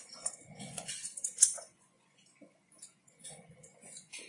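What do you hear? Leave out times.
Handling of a Ricoh 500G 35 mm rangefinder camera in cotton-gloved hands: cloth rubbing on the metal body and small, irregular clicks of its parts.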